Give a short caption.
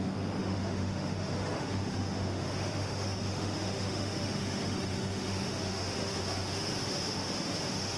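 Jet boat running hard through whitewater rapids, with a steady engine hum under loud rushing, churning water.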